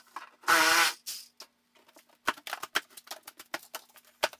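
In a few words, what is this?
cordless drill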